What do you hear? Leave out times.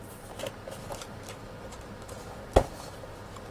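A cardboard box being handled and worked open.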